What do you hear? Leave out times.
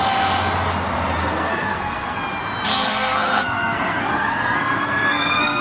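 Emergency vehicles passing at speed with sirens going.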